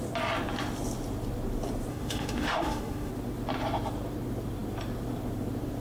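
Several short clinks and taps as sliced green onion is gathered off a wooden cutting board into a small glass bowl and the bowl is handled, spaced a second or so apart, over a low steady hum.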